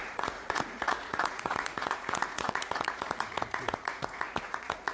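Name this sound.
applause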